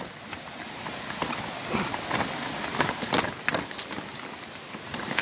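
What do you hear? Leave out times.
Footsteps crunching and scuffing on a rocky, gravelly trail, an irregular patter of sharp clicks, over a steady rush of falling water.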